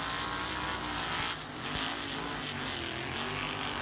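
Engines of two off-road buggies at full throttle in a side-by-side snow hill-climb race, loud and steady, their pitch rising and falling as they claw up the slope.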